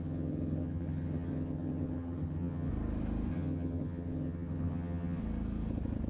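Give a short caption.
ATV engine running steadily while riding a dirt trail, its speed rising and falling slightly.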